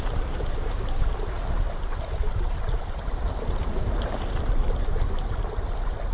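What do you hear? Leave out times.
Steady rushing water noise, like a flowing stream, with a deep rumble underneath.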